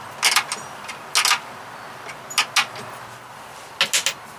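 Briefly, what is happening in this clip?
Irregular sharp metal clinks and taps of a wrench on the bolts and cable lugs of battery terminals as the inverter cables are fastened.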